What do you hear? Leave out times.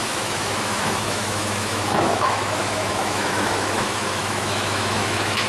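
Automatic water cup filling and sealing machine running with a steady hiss.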